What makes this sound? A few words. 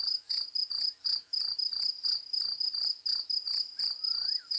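insects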